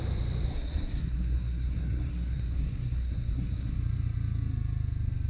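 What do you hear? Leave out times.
Suzuki GSX-S150's single-cylinder four-stroke engine through its stock exhaust, heard from the rider's seat under hard acceleration.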